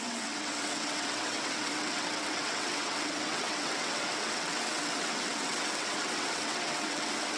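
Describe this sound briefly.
Car wash air blowers running: a loud, steady rush of air over an even motor hum, starting suddenly.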